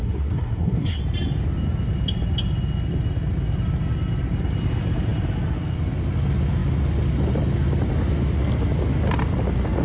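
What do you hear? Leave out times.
Motorcycle engine running steadily while riding, a dense low rumble heard from the rider's seat.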